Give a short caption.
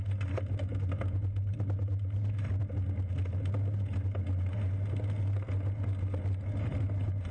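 Loud, steady low rumble of wind and road vibration on a seat-post-mounted GoPro Hero 2 while riding a bicycle.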